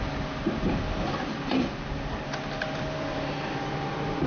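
Light knocks and clicks as a tumbler is handled and seated in a laser engraver's rotary attachment, the sharpest knock a little under two seconds in, over a steady background hum.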